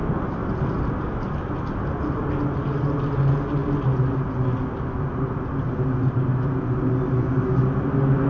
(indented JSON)
{
  "title": "Neos Kosmos, Athens - wind in window",
  "date": "2016-04-08 18:40:00",
  "description": "Interconti hotel, wind blowing through a window\n(Sony PCM D50)",
  "latitude": "37.96",
  "longitude": "23.72",
  "altitude": "68",
  "timezone": "Europe/Athens"
}